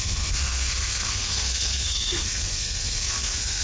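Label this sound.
gas torch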